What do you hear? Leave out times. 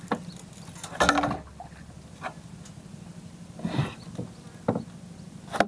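Small boat engine idling with a steady low throb, under irregular knocks and rustles as fishing line is hauled in and handled in the wooden boat.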